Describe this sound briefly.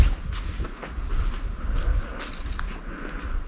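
Footsteps crunching through dry leaves and dead brush.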